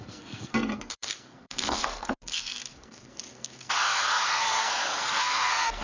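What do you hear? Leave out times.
Close-up food-preparation sounds.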